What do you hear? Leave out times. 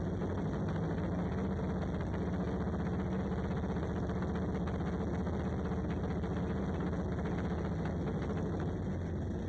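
Banger racing car's engine idling steadily, heard from inside the cabin.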